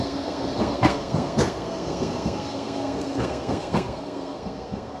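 Blackpool Flexity 2 tram passing close by on street track: a steady running hum and rolling wheel noise, with sharp clacks of the wheels over the rails about a second in, again half a second later, and around four seconds in.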